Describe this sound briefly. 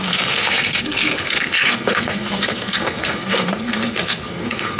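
Hand sanding cured gel coat on a fiberglass Laser daggerboard with 220-grit sandpaper wrapped around a small wooden block.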